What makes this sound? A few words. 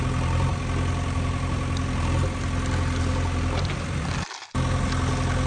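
engine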